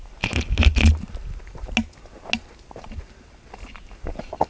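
A hiker's footsteps on a trail: a quick run of scuffs and sharp knocks about half a second to a second in, two more single knocks a second and a half later, then fainter steps near the end.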